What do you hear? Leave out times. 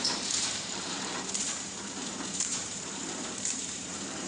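Horizontal flow-wrap packing machine running as it wraps remote controls in film, a steady mechanical clatter with frequent small clicks.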